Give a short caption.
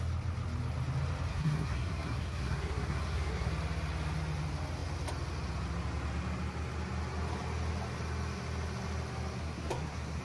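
Heavy diesel earthmoving machine's engine running.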